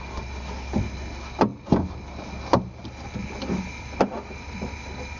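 About four sharp knocks and clunks of window glass and door metal as the car's rear door glass is worked down into the window regulator's clip inside the door. The loudest comes a little under two seconds in, and a steady low hum runs underneath.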